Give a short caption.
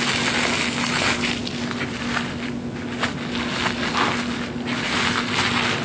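Plastic bubble wrap crinkling and crackling as it is handled and lifted out of a box, a continuous run of fine crackles.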